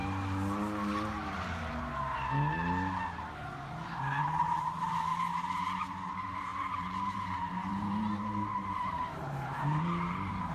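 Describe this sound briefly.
Drift cars sliding, engines revving up and down again and again as the throttle is worked, over steady tyre screech.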